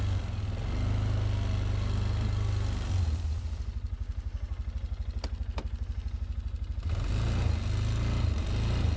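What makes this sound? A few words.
ATV engine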